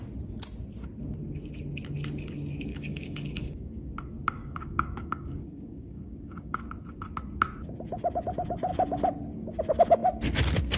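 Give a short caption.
Small clicks and taps of tweezers and plastic makeup compacts being handled.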